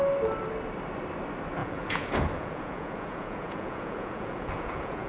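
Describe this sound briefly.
R160 subway car's door-closing chime, two falling notes.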